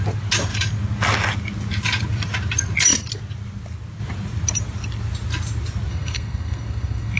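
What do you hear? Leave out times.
Rebar being tied with wire ties and a tie-wire twister: scattered small metallic clicks, ticks and scrapes of wire against steel bar.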